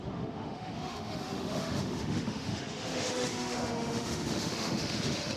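Large-scale radio-controlled model fighter's propeller engine droning in flight, its pitch falling as it passes and then holding steadier.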